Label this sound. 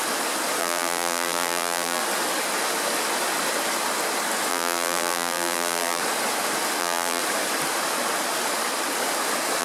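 stream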